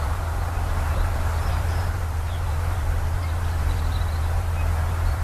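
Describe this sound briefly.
Steady low rumble of LNER A3 Pacific 'Flying Scotsman' and its train running at a distance, with no exhaust beat heard as it drifts down the bank.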